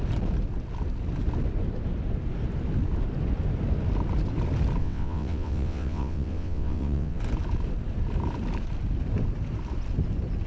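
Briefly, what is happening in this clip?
Wind buffeting the on-board camera's microphone while a Calibre Bossnut mountain bike rolls fast over a chalk-and-grass double-track.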